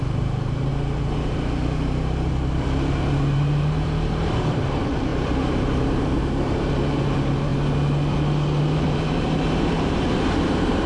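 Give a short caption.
Motorcycle engine running as the bike gathers speed, its pitch changing a few times, with the rush of wind on the microphone.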